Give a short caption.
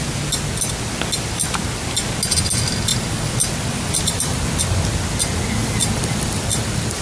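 Mexican jumping beans hopping and rocking on a ceramic plate, giving scattered sharp little clicks.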